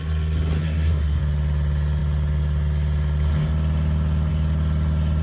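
Nissan Hardbody's KA24E four-cylinder engine running steadily as the truck is driven, heard from inside the cab. Its note holds one pitch, with a small shift about a second in and again past three and a half seconds.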